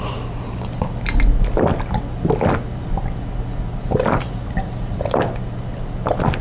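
A person gulping berry lemonade from a glass jar: a series of swallows about a second apart.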